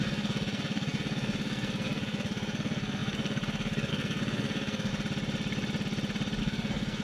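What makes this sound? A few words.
lawn mower engine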